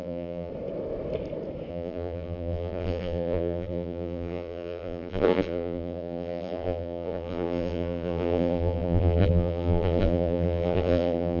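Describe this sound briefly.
Loaded Dancer longboard rolling on asphalt.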